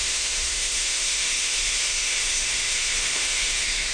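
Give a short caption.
Soy sauce and mirin glaze sizzling in a hot oiled frying pan around pan-fried daikon mochi.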